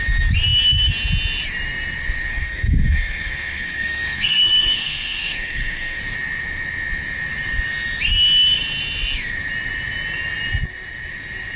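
Tropical forest insects, such as cicadas, calling: a steady high whine with a rising, buzzy phrase that repeats about every four seconds, each lasting about a second. A few dull low thumps come about a half and two and a half seconds in.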